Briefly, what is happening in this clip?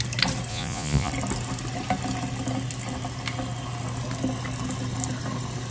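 Kitchen faucet running steadily into a stainless steel sink.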